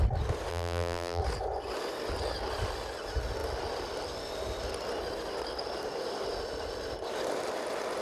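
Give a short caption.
Radio-controlled model tank driving over rough dirt: its electric drive motors and gearboxes whir steadily with a thin high whine, while the tracks clatter and rattle over the clods.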